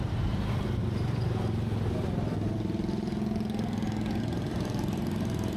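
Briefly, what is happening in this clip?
Street traffic: motor vehicle engines running and idling close by, with people's voices around.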